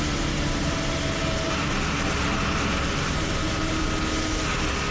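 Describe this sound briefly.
Jelcz M121M city bus under way, heard from inside the passenger cabin: a steady engine and road rumble, with the engine's hum slowly rising and falling in pitch as the bus speeds up and slows.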